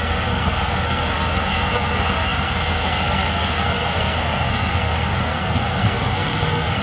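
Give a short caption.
Road vehicles on a wet road.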